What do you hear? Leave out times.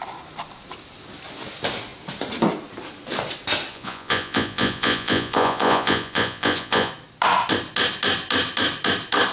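A claw hammer driving wooden dowels into the dowel holes of a clamped hardwood drawer joint.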